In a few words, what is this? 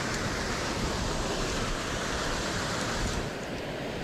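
weir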